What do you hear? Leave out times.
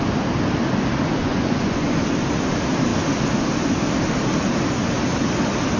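Loud, steady rush of whitewater: a river pouring over a sloping weir and churning in the foam at its foot.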